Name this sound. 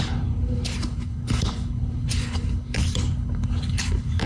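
trading cards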